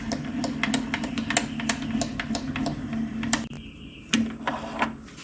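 Quick light metallic clicks and taps from a dial indicator and its holder being handled and taken off at a lathe's tool post. A low steady hum runs under them and stops about three and a half seconds in, then comes back briefly with more clatter about a second later.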